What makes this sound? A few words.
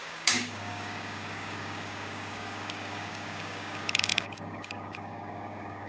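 electric motor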